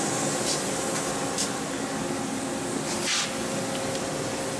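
Steady hum and hiss of a powered-up Miyano LE-31 CNC turning center and its pump motor, with three short sharp hisses, the loudest a little over three seconds in.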